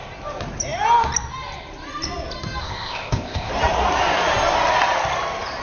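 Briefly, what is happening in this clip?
Basketball game in a hard-walled gym.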